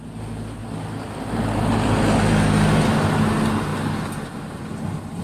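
A car driving past, its engine and tyre noise swelling to a peak about two and a half seconds in and then fading away.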